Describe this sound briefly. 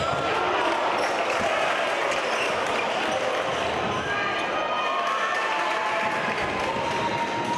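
Live sound of a basketball game in a gym: a constant hubbub of crowd voices, with the ball bouncing on the hardwood floor and short squeaks scattered through.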